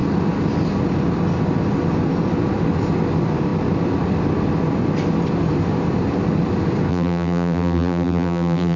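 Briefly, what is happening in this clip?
Steady cabin roar of an Airbus A320-216 in flight, the airflow and its CFM56 engines heard from a seat over the wing during the descent.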